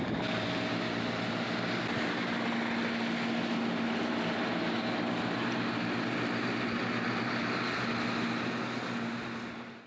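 Diesel engine of a fireboat running steadily as the boat moves off across the water, a low hum under a broad hiss. It fades out and cuts to silence near the end.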